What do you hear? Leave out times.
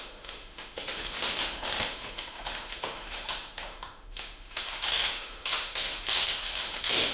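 Paper wrapper of a pack of sterile surgical gloves being torn open and unfolded by gloved hands, crinkling and crackling in irregular bursts.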